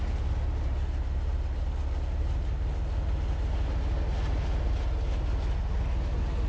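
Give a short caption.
A vehicle driving through floodwater, heard from inside the cab: its engine and running noise give a steady low hum.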